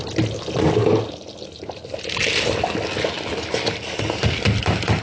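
Raw rice poured into a pot of boiling tomato-pepper stew and meat stock, the grains hissing and pattering into the liquid with many small clicks. Two sharp knocks come about half a second in.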